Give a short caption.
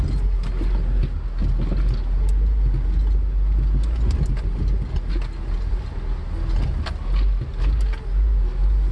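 Off-road vehicle crawling a rough dirt trail, heard from inside the cab: a steady low engine rumble with scattered knocks and rattles from the bumps.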